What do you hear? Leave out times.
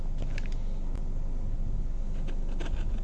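A small knife blade slitting the paper tape on a cardboard box, heard as scattered light clicks and scratches, a dozen or so spread unevenly. A steady low hum runs underneath.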